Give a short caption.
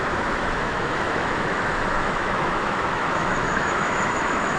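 Steady rush of flowing river water in a shallow pool, stirred by someone wading.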